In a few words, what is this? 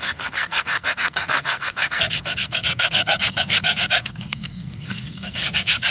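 hand saw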